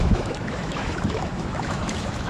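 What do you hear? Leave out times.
Kayak paddle strokes splashing in sea water, with water lapping against the kayak hull and wind noise on the microphone.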